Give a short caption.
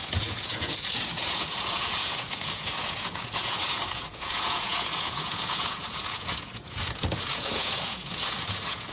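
Tissue paper crinkling and rustling as it is folded and pressed down by hand, a continuous run of small crackles.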